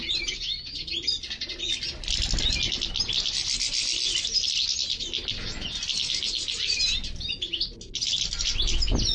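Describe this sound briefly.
A flock of European goldfinches twittering and chirping continuously.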